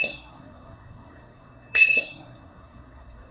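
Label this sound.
siren alarm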